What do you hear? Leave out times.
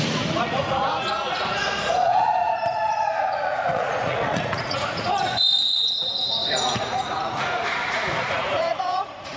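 Indoor basketball game in a large sports hall: a basketball bouncing on the hardwood floor, with players' voices calling and shouting throughout.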